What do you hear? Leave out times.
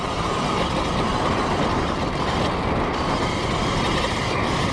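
Sur-Ron electric dirt bike climbing a steep gravel track: a steady rushing noise of tyres on loose stones and wind over the microphone.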